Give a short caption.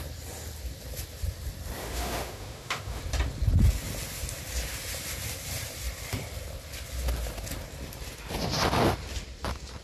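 Scattered clinks and knocks of dishes and pots being handled, coming at irregular intervals, with a couple of brief bits of speech.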